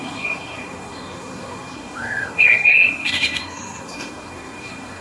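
Birds chirping and calling over a faint steady outdoor background. A little past halfway comes one louder call, followed at once by a quick run of rapid notes.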